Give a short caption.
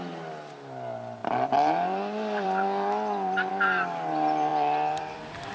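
Small hatchback race car driven hard through a slalom: its engine revs rise and fall over and over as it brakes and accelerates between the cones.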